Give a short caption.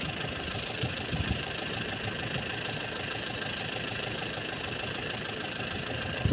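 Kubota M6040SU tractor's four-cylinder diesel engine idling steadily.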